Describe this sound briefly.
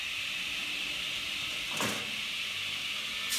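Hartnett 500 mm electric log saw bench.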